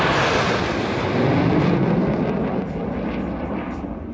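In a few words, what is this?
jet aircraft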